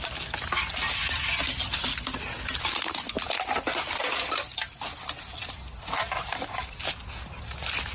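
Footsteps crunching over dry leaves, twigs and paper and plastic litter, with crinkling and clicks as an aluminum can is picked up and handled in a rubber glove. Many quick crackles come close together in the middle, with a louder crunch near the end.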